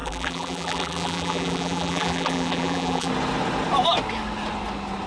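V8 engine of a Land Rover Discovery 1 running at low speed, heard from inside the cab while driving over gravel. Its note climbs a little, then drops back about three and a half seconds in, with a few sharp clicks scattered through.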